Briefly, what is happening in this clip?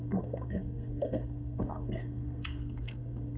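A person sipping an energy drink from a glass and swallowing.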